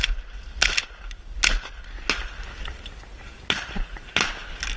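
Six shotgun reports at a passing flock of pigeons, in three pairs about two-thirds of a second apart.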